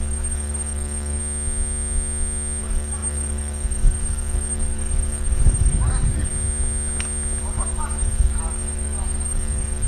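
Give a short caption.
Steady low hum with a thin high whine from the recording itself, over faint, scattered distant shouts and calls from football players.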